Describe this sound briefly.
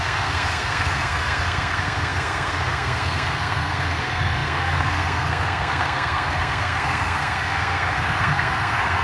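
Shantui DH17C2 bulldozer's diesel engine running steadily with a low rumble while it pushes dirt, other heavy machinery working alongside.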